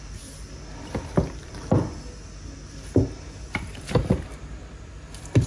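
Chicken wings being put into and coated in seasoned flour in a stainless steel mixing bowl: several irregular dull knocks as the pieces and the bowl bump, the loudest a little over one and a half seconds in.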